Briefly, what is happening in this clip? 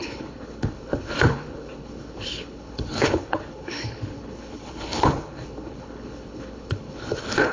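Kitchen knife chopping carrots on a wooden cutting board.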